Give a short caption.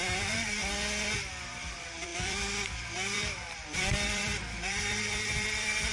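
Small 50cc two-stroke minibike engine running hard at high revs, its pitch climbing and dropping again and again as the throttle is worked around the track.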